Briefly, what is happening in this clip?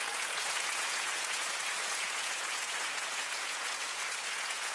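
Studio audience applauding: dense, steady clapping that slowly dies down.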